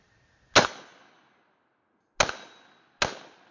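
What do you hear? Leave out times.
Five rifle shots from a 5.56 Galil ACE, fired one at a time, each with a short echoing tail.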